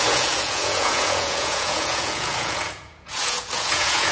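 Electric ratchet running, spinning bolts into the hitch's threaded crossbar to snug them only loosely. It runs for about three seconds, stops briefly, then runs again near the end.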